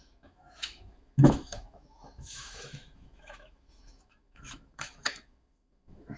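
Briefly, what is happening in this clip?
Playing cards being handled and laid down on a tabletop: a series of sharp taps and slaps as cards hit the table.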